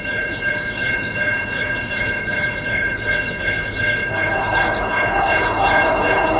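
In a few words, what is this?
train horn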